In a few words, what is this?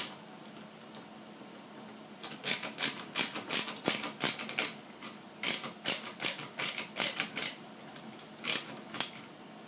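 hand tool clicks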